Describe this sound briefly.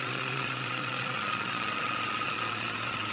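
Volkswagen 2.5 TDI straight-five turbo diesel running steadily, its engine speed shifting up and down in steps, with a steady high whine throughout.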